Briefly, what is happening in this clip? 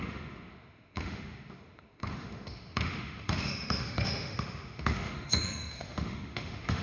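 Basketball dribbled on a hardwood gym floor, each bounce echoing in the hall.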